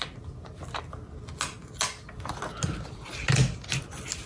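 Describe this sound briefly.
Scattered soft clicks and rustles of sticker sheets and paper being handled.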